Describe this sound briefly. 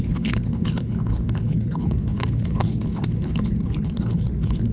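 A dog chewing and crunching a raw chicken quarter on the bone.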